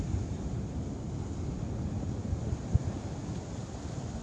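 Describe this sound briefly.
Ocean surf washing on a beach.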